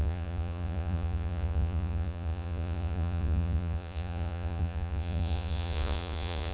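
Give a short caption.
Wind buffeting the microphone of a rider on a road bike, a steady low rumble.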